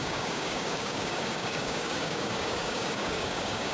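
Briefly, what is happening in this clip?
Shallow river rapids rushing steadily over rocks.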